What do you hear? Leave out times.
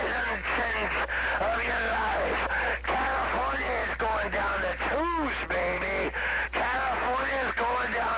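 A man's voice coming over a CB radio's speaker on a strong signal, continuous and garbled so that no words come through, over a steady low hum.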